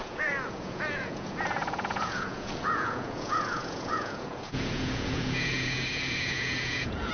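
Bird calls: a run of short, falling notes repeating about twice a second. A loud, steady buzzing tone lasts about a second and a half near the end, and then the calls start again.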